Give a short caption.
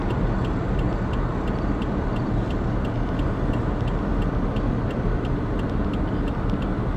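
Steady road and engine noise of a vehicle driving on a highway.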